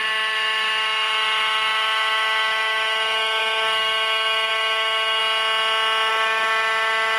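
Dremel-like high-speed rotary tool on a lathe, running with a loud, steady high-pitched whine while its small end mill cuts the thread undercut in a brass workpiece.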